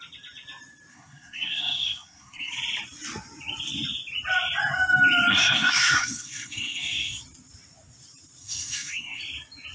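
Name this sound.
rooster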